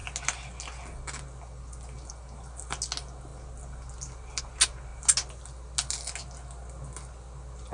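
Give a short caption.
Close-up eating sounds: a person chewing pork rib meat and sucking sauce off his fingers, with scattered short wet clicks and smacks of the lips.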